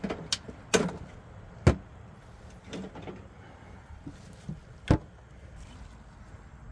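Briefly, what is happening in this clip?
Latches and lid of an ICECO VL60 fridge freezer being worked: a series of sharp clacks and knocks.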